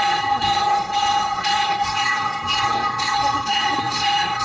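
Temple bells being struck repeatedly, about two strikes a second. Each stroke rings out over a steady bell tone that keeps sounding underneath.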